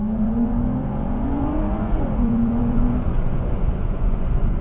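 Chrysler 300's 3.6-litre Pentastar V6, fitted with an AirAid cold air intake and throttle body spacer, pulling under acceleration. The engine note rises in pitch for about two seconds, drops sharply, then holds steady, over a steady road rumble.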